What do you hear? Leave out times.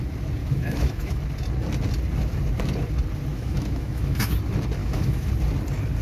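Car cabin noise while driving on a wet road: a steady low rumble of engine and tyres.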